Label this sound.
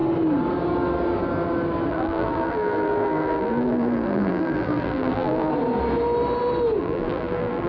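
race car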